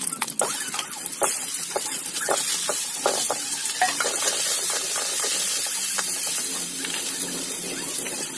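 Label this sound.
frying food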